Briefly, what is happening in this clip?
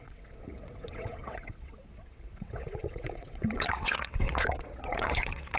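Water sloshing, splashing and gurgling around a submerged camera as a spearfisher swims with a speargun, in irregular bursts with sharp clicks over a quieter hiss.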